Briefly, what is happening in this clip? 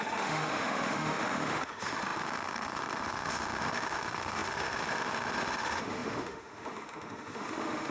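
A cordless power saw cutting through a plastic rear bumper cover, running steadily in stretches.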